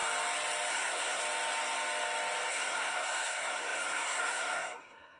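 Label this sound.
train horn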